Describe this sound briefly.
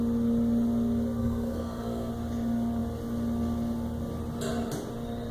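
Armor hydraulic elevator running.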